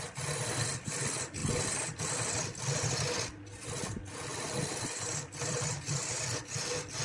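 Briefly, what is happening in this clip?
A lathe chisel cutting into laminated wood as it spins on a wood lathe.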